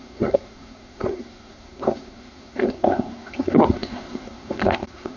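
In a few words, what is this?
drinking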